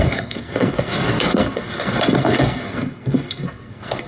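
Corrugated cardboard packaging rustling, scraping and knocking irregularly as a cardboard tray holding a dinner plate is pulled out of a shipping box, with the loudest knock just after the start.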